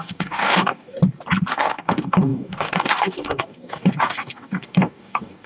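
A cardboard box of 2015-16 Upper Deck MVP hockey cards being opened and its wrapped card packs pulled out and set down in stacks on the table: a busy run of quick crinkles, rustles and taps.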